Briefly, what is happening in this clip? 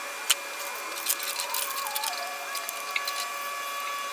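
A small hand tool scraping and clicking against the cast-iron exhaust port face of a Ford 8N's four-cylinder engine block in short, irregular bursts, cleaning off rust and old gasket, with the sharpest clicks late on.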